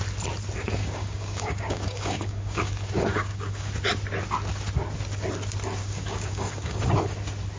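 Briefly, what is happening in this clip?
Tornjaks (Bosnian-Croatian sheepdogs) play-wrestling: faint, irregular panting and scuffling.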